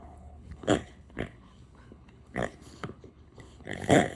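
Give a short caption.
Australian shepherd chewing a green rubber squeaky toy, squeezing out short, irregular squeaks and honks, about ten in all.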